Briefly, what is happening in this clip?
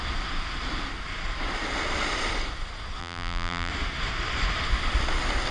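Wind buffeting a body-mounted action camera's microphone as a snowboard slides down a groomed run.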